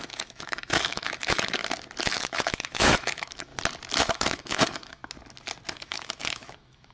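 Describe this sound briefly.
Plastic wrapper of a trading-card cello pack crinkling and tearing as it is pulled open by hand.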